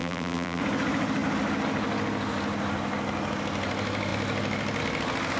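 An engine idling steadily, with a fast, even throb that does not change.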